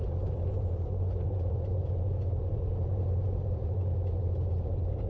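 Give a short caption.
Golf cart driving along a paved road, its running noise mixed with a heavy low wind rumble on the microphone.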